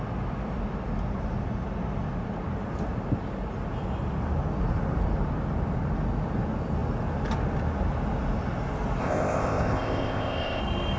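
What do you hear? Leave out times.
Street traffic heard from the roof of a moving car: a steady low rumble of engines and tyres.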